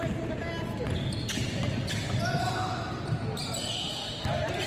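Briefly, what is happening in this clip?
Game sounds on a hardwood gym floor: a basketball bouncing as it is dribbled, sneakers squeaking in short bursts, and players' and spectators' voices, all echoing in the large gym.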